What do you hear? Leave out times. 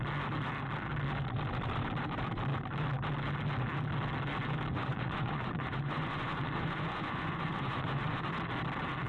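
Steady, loud rushing and rattling from a camera mounted on a mountain bike's handlebars as the bike rolls over a dirt track: wind on the microphone and the bike jolting over the ground.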